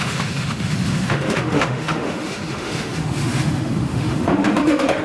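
Kitchen clatter at a large aluminium soup pot: seonji (congealed ox blood) is tipped from a plastic bag into simmering broth and stirred, with sharp clanks of metal near the end as the domed lid goes on, over steady background noise.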